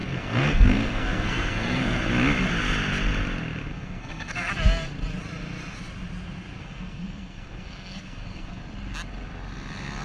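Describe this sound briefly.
Motocross dirt bike engine revving up and down as the rider accelerates and backs off through corners, picked up by a helmet camera with wind rushing over the microphone.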